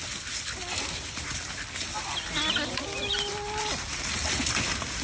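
Chickens clucking faintly, with a sharp click and a short held call about two and a half seconds in.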